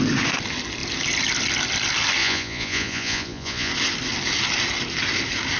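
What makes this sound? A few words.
pouring lentils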